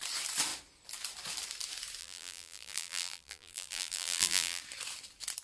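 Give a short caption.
Small clear plastic zip bags of diamond-painting drills crinkling as they are handled and set down.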